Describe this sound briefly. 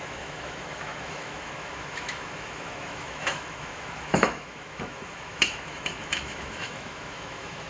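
Kitchen knife cutting limes on a china plate.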